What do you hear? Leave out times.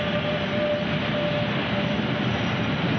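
DB class 185 electric locomotive approaching and passing with a mixed freight train of tank wagons and covered goods wagons, growing steadily louder as it nears.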